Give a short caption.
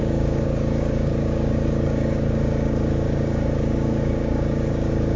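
Riding mower's small gasoline engine running steadily.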